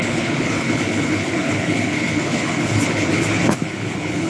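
Steady mechanical hum of automatic car wash machinery, with one sharp knock near the end.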